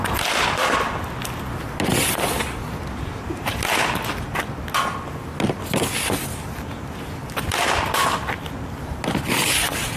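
Hockey stick shooting pucks off concrete: a string of sharp cracks as the blade slaps puck after puck, about one every one to two seconds.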